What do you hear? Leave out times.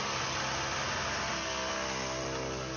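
A burnout car's engine held at high revs, the pitch wavering up and down as the throttle is worked, with the rear tyres spinning on the pad.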